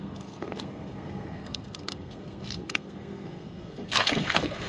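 A few light clicks and taps of handling, then about four seconds in a loud, short splash of water as a walleye is lowered into the lake over the side of a kayak.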